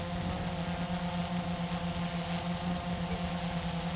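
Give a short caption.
Blade 350QX quadcopter's electric motors and propellers humming steadily in flight, heard up close from the camera mounted on it, the pitch wavering slightly as it manoeuvres.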